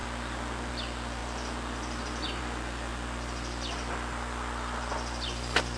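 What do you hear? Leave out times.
Outdoor ambience.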